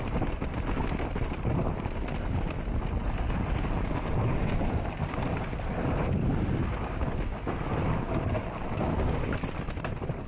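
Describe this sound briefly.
GasGas enduro motorcycle being ridden, its engine rising and falling with the throttle under a rough, rushing noise.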